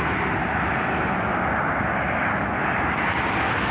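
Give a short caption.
Floodwater flowing across a desert wadi: a steady rushing noise with a faint low hum beneath it.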